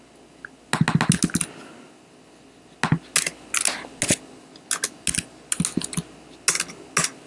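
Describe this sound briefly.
Typing on a computer keyboard: scattered keystrokes.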